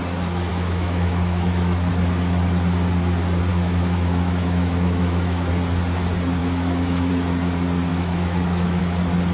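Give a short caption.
A steady low mechanical hum runs throughout. Over it come a few faint, sharp clicks of scissor blades snipping through folded paper.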